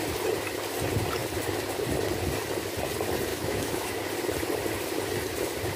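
Bare hand mixing and squeezing cooked rice with curry on a steel plate: soft, wet squishing with small clicks over a steady background noise.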